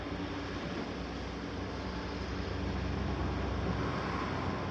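Six-cylinder diesel engines of two large hydraulic excavators, a Caterpillar 345C and a Liebherr R 946, running steadily under load as they swing and lift their booms, with a deep rumble. The sound grows a little louder about three to four seconds in.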